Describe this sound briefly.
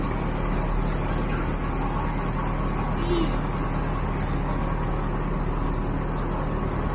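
An engine running steadily at constant speed: an unchanging low drone with a steady hum under it.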